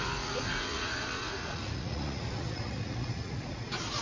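Bench polishing motor running steadily, its cloth buffing wheel polishing a red plastic tail-light lens. The even hum gives way to a low rumble about halfway through.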